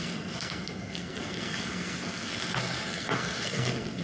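Hands handling a plastic Cricut FabricGrip cutting mat and paper on a table. There is a faint crackly rustling with a few sharp light taps and clicks, the loudest just over three seconds in.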